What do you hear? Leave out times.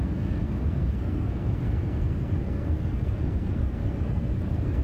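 Cabin noise of a Boeing 787-8 on its landing rollout: a loud, steady low rumble from the General Electric engines and the wheels on the runway.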